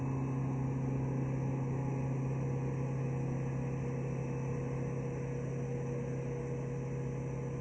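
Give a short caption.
Steady mechanical drone of machinery running while a C-5 Galaxy's main landing gear is cycled on jacks in a gear swing.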